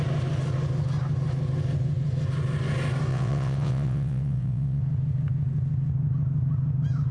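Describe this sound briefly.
GMC Sierra pickup engine running with a steady, loud low drone while the truck slides on snow. Brief rushing bursts of noise come now and then over it.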